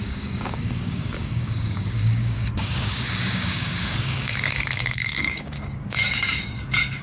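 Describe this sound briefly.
Aerosol spray paint can (MTN 94) hissing steadily as it sprays through a wide Transversal fatcap.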